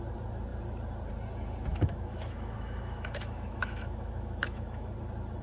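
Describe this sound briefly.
Seat Ibiza Mk5's engine idling steadily, heard from inside the cabin, with scattered sharp clicks and taps of a flat-head screwdriver in the airbag release slot at the back of the steering wheel as the airbag's retaining clip is pried loose.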